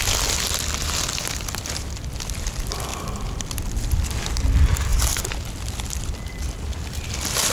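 Close rustling and crackling, loudest at the start and again near the end, with a quieter stretch between.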